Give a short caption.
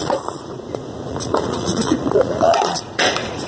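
Tennis balls struck by rackets and bouncing on a hard court: a few sharp pops.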